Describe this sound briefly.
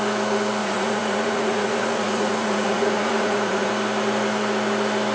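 Electric motor of a table-saw tenon cutter running unloaded.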